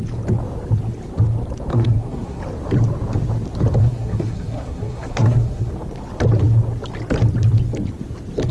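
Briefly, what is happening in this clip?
Wind gusting across the microphone in uneven low rumbles, with water lapping and slapping against a sit-on-top kayak's hull in short sharp splashes.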